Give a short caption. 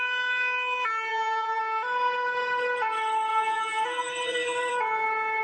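A French two-tone fire engine siren.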